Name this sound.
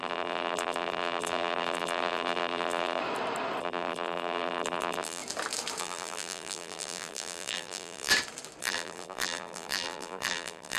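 hammer and anvil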